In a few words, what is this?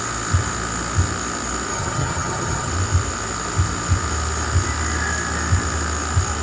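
background ambience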